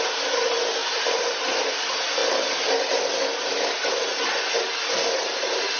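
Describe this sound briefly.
Electric hand mixer running steadily, its beaters creaming softened butter and sugar in a stainless steel bowl.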